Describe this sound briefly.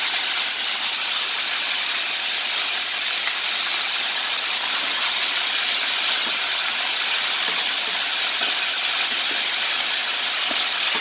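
Hot oil sizzling steadily around flour-dredged chicken wings deep-frying in a pan.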